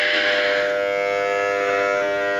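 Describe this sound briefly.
Electric hair clippers running with a steady buzz during a head shave.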